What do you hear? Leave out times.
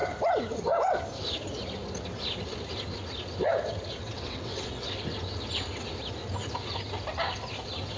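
A farm dog barks and yips now and then.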